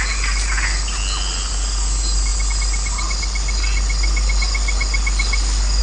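Tropical night-forest ambience: insects trilling steadily at a high pitch, with a rapid ticking call of about eight pulses a second for some three seconds in the middle and a few faint short chirps. A steady low hum runs underneath.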